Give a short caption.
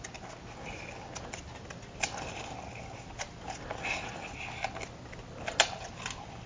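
Tecumseh snowblower recoil starter being wound by hand: the rope pulley is turned several times inside its metal housing to tension the recoil spring.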